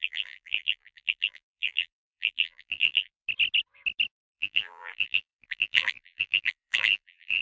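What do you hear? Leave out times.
Common quail calling: rapid runs of short, high chirping notes, repeated densely.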